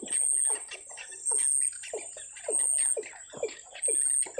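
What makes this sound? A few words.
animal calls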